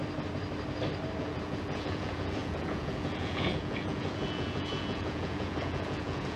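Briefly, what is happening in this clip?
High-reach demolition excavator at work: its diesel engine runs steadily under irregular clattering and crunching as concrete and debris are broken and fall.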